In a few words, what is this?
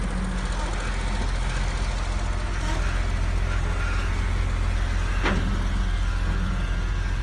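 wheel loader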